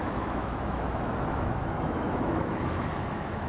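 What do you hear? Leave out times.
Steady roadside traffic noise from cars passing on a busy city street.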